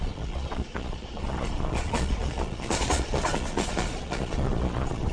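Passenger train wheels running on the track, heard from an open coach door: a steady low rumble with rhythmic clattering, and a dense run of sharp clicks about two to four seconds in.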